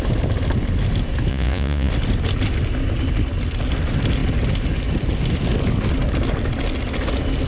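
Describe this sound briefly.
Wind rushing over a chest-mounted action camera's microphone as a Specialized Turbo Levo SL e-mountain bike rolls fast down a dirt singletrack, tyres crunching and the bike rattling.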